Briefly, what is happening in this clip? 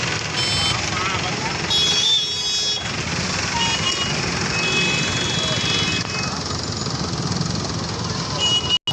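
Road traffic heard from a moving two-wheeler: a steady wash of engine and road noise.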